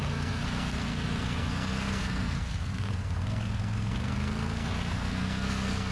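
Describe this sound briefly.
Quad ATV engine running hard under load in deep mud, its revs holding fairly steady with slight rises and falls as the spinning wheels churn through the mud hole.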